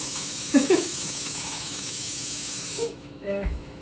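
Aerosol can of butter-flavoured cooking spray hissing steadily as it coats a glass baking pan, cutting off about three seconds in.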